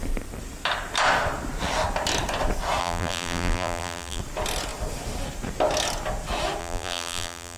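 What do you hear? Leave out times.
Socket wrench ratcheting in short, irregular strokes, with light clinks of tools and hardware against the steel chassis frame as bolts are run in; a couple of sharper clicks stand out.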